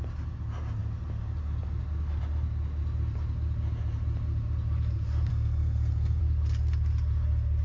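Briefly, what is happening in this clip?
Pickup truck engine idling steadily.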